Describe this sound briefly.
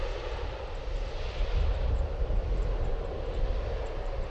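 Wings Air ATR 72-600's twin turboprop engines and propellers during the landing roll after touchdown.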